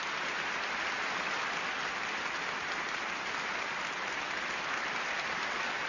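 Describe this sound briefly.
Large concert-hall audience applauding.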